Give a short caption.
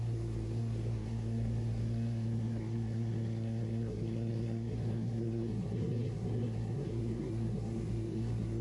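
2013 Honda CBR600RR's inline-four engine idling steadily.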